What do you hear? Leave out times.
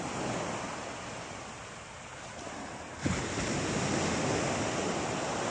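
Surf breaking and washing up the beach, with wind buffeting the microphone.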